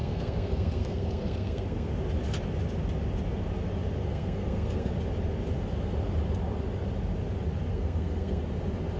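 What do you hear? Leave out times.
Steady road and engine noise heard from inside the cabin of a moving vehicle: a loud, even low rumble.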